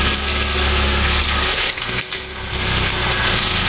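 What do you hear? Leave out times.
Suzuki Samurai's engine running at low revs as it crawls over obstacles.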